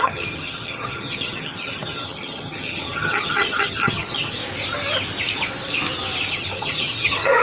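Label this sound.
rooster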